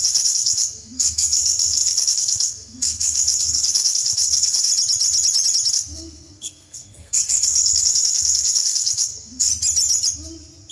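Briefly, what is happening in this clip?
Caged male olive-backed sunbird singing.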